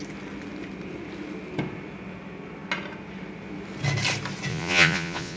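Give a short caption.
A hand mixing raw chicken pieces with yogurt, chopped herbs and spices in a clay bowl.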